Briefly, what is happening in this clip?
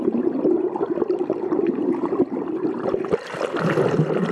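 Underwater water noise picked up by a submerged camera: a continuous rushing, gurgling wash over a steady low hum.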